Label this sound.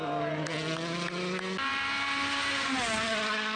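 rally car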